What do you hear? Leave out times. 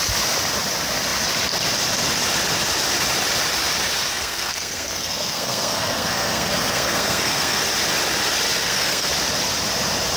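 Sea waves breaking close by and their foam rushing up and draining back over the sand, a continuous wash that swells and ebbs.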